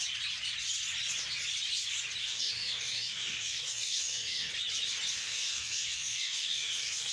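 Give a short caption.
A flock of budgerigars chattering together.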